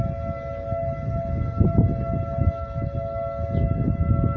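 Outdoor tornado warning siren sounding, holding a steady pitch, with gusts of wind rumbling unevenly on the microphone.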